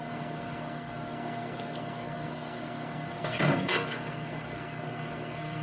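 Microwave oven running with a steady hum while vacuum tubes from an old TV burn inside it. About three and a half seconds in, two sharp cracks a fraction of a second apart.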